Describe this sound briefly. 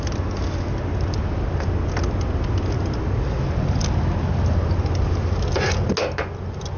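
Scattered metallic clinks and jingles of rope-access harness hardware, carabiners and rope devices knocking together, over a steady low rumble.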